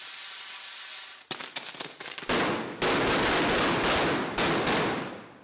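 Firecrackers in a Judas effigy going off: a steady hiss at first, then a quick run of sharp cracks about one and a half seconds in, building to a dense, loud crackle of rapid bangs that dies away near the end.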